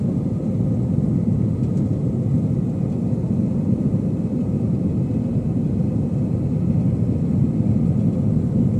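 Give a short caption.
Steady low rumble of the jet engines and rushing air, heard inside the cabin of an Airbus A321 airliner in flight shortly after takeoff.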